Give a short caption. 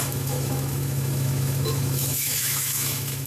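Parathas cooking on hot iron tawas: soft sizzling over a steady low hum, with a few sharp utensil clinks against the pans and bowl.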